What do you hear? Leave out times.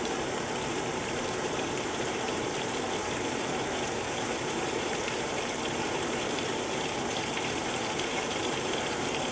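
Montgomery Ward Signature 2000 top-load washer filling with water: a steady rush of water spraying from the fill inlet down onto the clothes in the tub.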